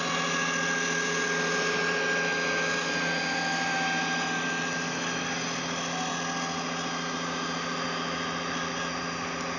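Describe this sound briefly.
Radio-controlled scale model eight-wheel dump truck driving slowly, giving a steady engine-like drone made of several held tones.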